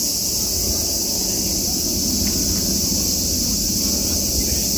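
Steady high-pitched insect chorus over a low, uneven rumble.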